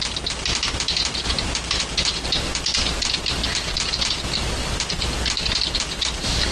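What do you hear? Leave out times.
Typing on a computer keyboard: a quick, uneven run of keystroke clicks.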